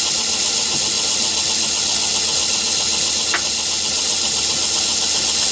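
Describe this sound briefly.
Myford ML7 lathe running steadily with its spindle at about 460 rpm: an even mechanical drone with a thin high whine over it.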